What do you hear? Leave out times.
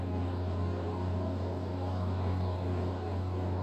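Hydraulic excavator's diesel engine running steadily, heard from inside the operator's cab, as the hydraulics work the boom to lift a concrete bucket.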